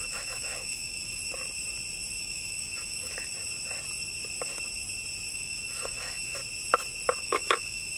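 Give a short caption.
Forest insect chorus droning in several steady high tones, over a kitchen knife cutting shallots and chilies on a wooden cutting board.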